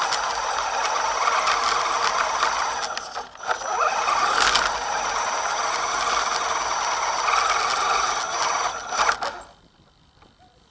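Axial Wraith RC rock racer's electric motor and two-speed gearbox, set in high gear, whining under load as it drives across grass, heard from a camera on the truck itself. It lets off briefly about three seconds in, rises in pitch as it speeds up again, and cuts off suddenly near the end when the truck stops.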